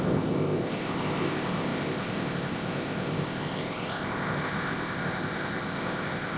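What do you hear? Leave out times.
John Deere 9680 WTS combine running with its unloading auger engaged while grain pours from the spout into a trailer: a steady engine drone under an even rushing noise.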